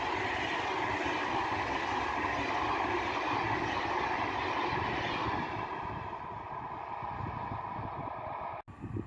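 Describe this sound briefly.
BB 7200 electric locomotives hauling Corail coaches go by at speed, with a long steady rush of wheel and rail noise.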